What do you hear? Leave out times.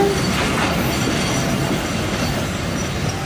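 Train passing close by at speed.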